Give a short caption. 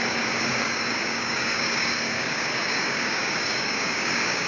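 Steady, loud machinery din of a glass-bottle juice filling and capping line, with several steady whining tones over it.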